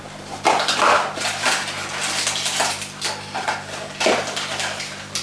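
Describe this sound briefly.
Cardboard box of a Corona self-test kit being opened and its wrapped contents handled on a table.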